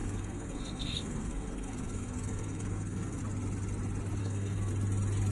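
Steady low electrical hum with a faint high hiss from running electric kitchen equipment: the switched-on countertop heater. Two faint brief ticks come about a second in and near the end.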